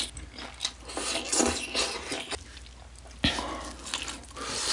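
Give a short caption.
Close-miked chewing and biting of marinated grilled beef short ribs (LA galbi), meat torn from the bone with the teeth. It comes as a continuous run of irregular short mouth clicks and smacks.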